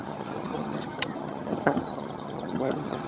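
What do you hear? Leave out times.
A horse's hooves beating on an arena surface in a canter, a quick repeated rhythm of hoofbeats.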